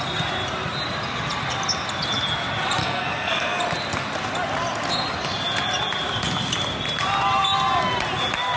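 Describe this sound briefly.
Indoor volleyball hall ambience: a steady din of many voices from players and spectators.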